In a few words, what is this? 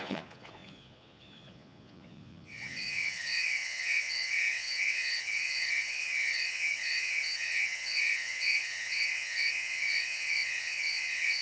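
night chorus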